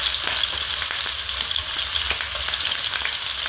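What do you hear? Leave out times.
Thin-sliced beef stir-frying over high heat in a non-stick frying pan: a steady, loud sizzle with the clatter of the meat being stirred and tossed.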